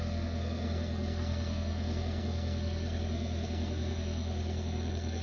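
Ford Maverick Hybrid's 2.5-litre four-cylinder engine idling steadily, cutting off suddenly near the end.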